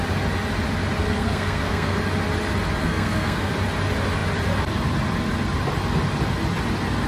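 Steady machine drone of bakery equipment: a constant low hum with a broad rushing noise over it, unchanging throughout.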